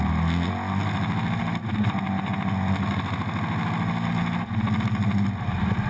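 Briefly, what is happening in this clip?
Buell XB9SX's 984 cc air-cooled V-twin engine running steadily as the motorcycle rides along, heard loud from a handlebar-mounted camera.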